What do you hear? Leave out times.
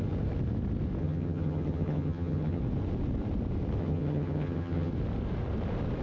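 Steady wind rush over the microphone with a Yamaha MT-07 motorcycle's parallel-twin engine running at an even cruising speed.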